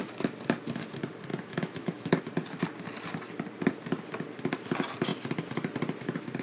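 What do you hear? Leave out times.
Rapid scratching and tapping on a cardboard box, many small clicks in quick succession.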